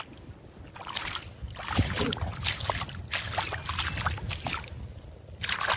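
Shallow seawater splashing and sloshing over sand in a run of irregular short bursts, as someone moves about in the water.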